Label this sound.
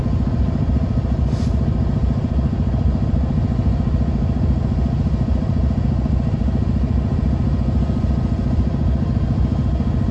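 diesel locomotive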